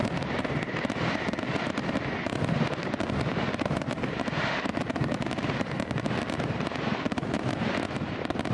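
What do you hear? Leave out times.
Aerial fireworks display: a dense barrage of bangs and crackling from many shells bursting at once.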